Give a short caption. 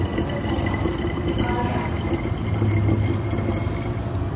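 Vanilla syrup pouring in a steady stream from a plastic pitcher through a funnel into a glass jug.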